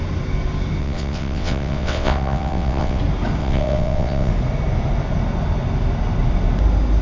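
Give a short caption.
Old coin-operated omikuji fortune vending machine running to dispense a paper fortune: a low steady mechanical rumble that grows louder.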